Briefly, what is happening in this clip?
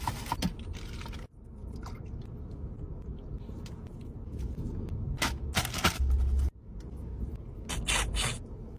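Scraping and rustling of a hand working through rice and meat on a metal platter, with scattered short clicks, over a steady low rumble of a car cabin.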